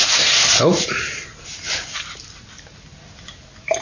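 A paper towel rustling in the hands as it is unfolded, for about the first second and a half, then near quiet.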